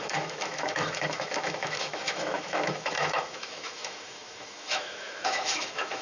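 Scattered light clicks and small rustles of a wire being handled and its push-on connector fitted onto a circuit-board terminal.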